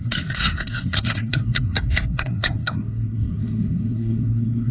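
Metal digging-knife blade scraping caked dirt off a heavy dug-up chunk of steel in quick, even strokes, about five a second, stopping about three seconds in.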